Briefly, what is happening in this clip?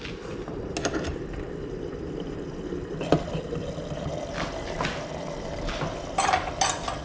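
A metal spoon stirring simmering sauce in a stainless steel saucepan, with many light clinks and scrapes against the pan.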